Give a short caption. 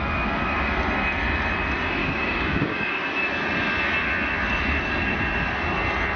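Ilyushin Il-76TD-90VD's four PS-90A turbofans at takeoff power as the freighter rolls down the runway and lifts off: a steady high whine over a broad rumble.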